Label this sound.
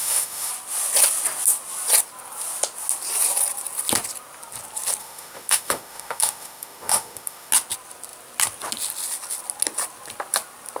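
slime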